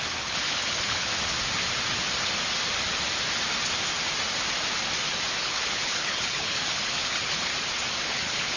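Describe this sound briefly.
Steady rain falling.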